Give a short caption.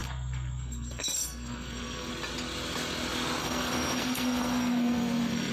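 A motor vehicle running off-camera.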